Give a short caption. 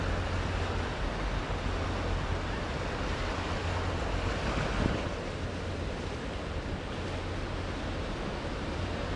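Small ocean waves breaking and washing over a rock shelf, a steady surf wash, with wind on the microphone adding a low rumble.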